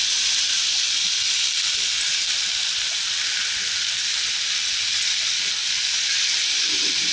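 Wet, freshly washed spinach leaves sizzling steadily in hot oil and masala in a metal pan.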